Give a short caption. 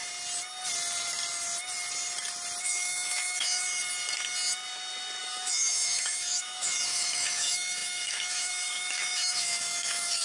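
Combination woodworking machine running with a steady high whine while boards are fed through its planer, the cutter shaving the wood with a rough hissing noise.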